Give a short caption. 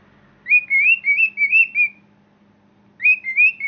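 Cockatiel whistling a short tune: four phrases of three to five quick rising notes each, with brief pauses between them.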